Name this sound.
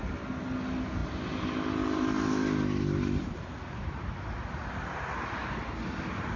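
vehicle engine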